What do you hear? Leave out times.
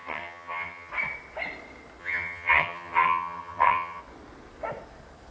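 Dachshund baying at a wild boar.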